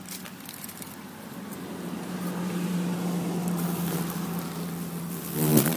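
Spider wasp's wings buzzing in flight: a steady low drone that grows louder as it comes close, with a brief stronger buzz near the end.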